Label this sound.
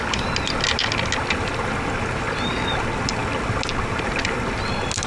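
water splash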